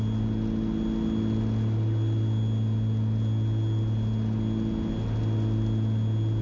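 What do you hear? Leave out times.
Twin piston engines of a Piper Aerostar 700 running in cruise at about 2200 RPM, a steady drone heard in the cabin.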